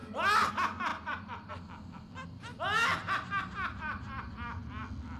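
A woman's cackling laugh, the laugh of a she-demon: two loud bursts about a second and two and a half seconds in, each breaking into a quick run of 'ha-ha' pulses that trail off.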